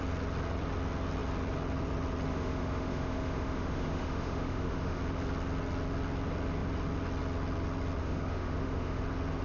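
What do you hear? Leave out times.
Training helicopter's engine and rotor running steadily, heard from inside the cockpit, as it hover-taxis low over the field toward a landing pad.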